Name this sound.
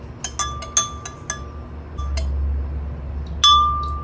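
pouring liquid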